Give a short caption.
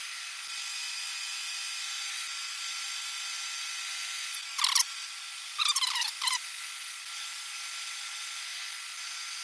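Monarch engine lathe taking a turning cut on a metal bar with an insert tool: a steady high machining whine.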